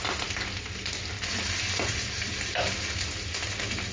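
Thick-sliced bacon frying in a skillet: a steady sizzle with occasional sharp pops and crackles from the fat.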